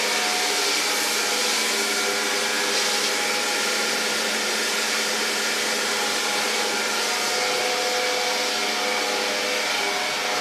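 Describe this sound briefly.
Steady mechanical hum with several held whining tones, staying at an even level.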